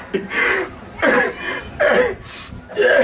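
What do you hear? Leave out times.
A person's voice in several short separate bursts with falling pitch.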